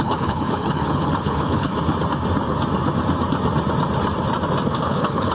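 Large crawler bulldozer's diesel engine running steadily as the blade pushes a mound of dirt, with a few faint clicks about four seconds in.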